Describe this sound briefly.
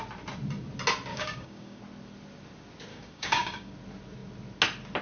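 Plastic food containers being handled on a table: a handful of sharp clicks and knocks as tubs and lids are picked up and set down, over a faint low hum.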